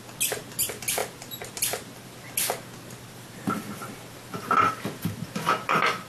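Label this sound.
spray bottle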